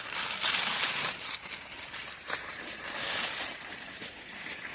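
Newspaper wrappers being pulled and torn off grape bunches on the vine: irregular paper crinkling and rustling, loudest in the first second and a half.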